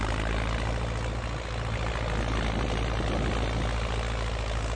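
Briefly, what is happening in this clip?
Old Belarus MTZ tractor's diesel engine running steadily under load as it pulls a soil-tilling implement. It is loud while close.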